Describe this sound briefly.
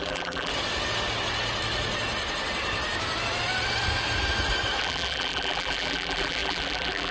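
Radio-controlled 8x8 Mercedes-Benz Actros tipper truck's drive whining as it moves.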